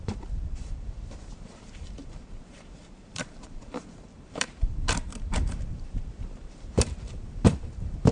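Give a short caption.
Irregular sharp knocks and cracks, about a dozen, as debris and metal are worked loose by hand from a hole in snowy ground.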